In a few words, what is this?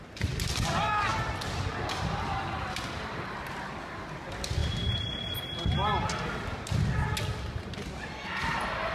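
kendo shouts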